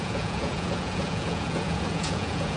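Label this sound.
bread oven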